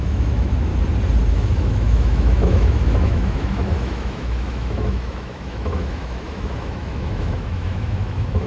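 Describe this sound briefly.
A ferry boat's engine and propellers working as it docks: a steady deep rumble under the rushing, churning sound of the propeller wash.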